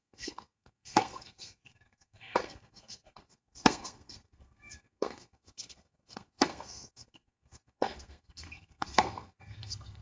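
Tennis balls struck back and forth on a hard court: sharp racket hits and ball bounces, a single crack about every second and a half.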